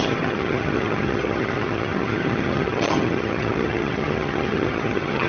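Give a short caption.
Scissors snipping through the tape seals of a cardboard keyboard box: a few sharp clicks.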